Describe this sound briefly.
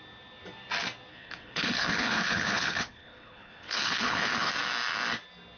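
Welding arc crackling in short bursts.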